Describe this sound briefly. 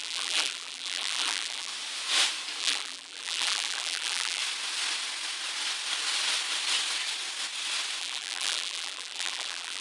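Dry paddy straw rustling and crackling as armfuls are carried and laid out on the floor for threshing, with a few louder swishes as bundles are dropped or shaken.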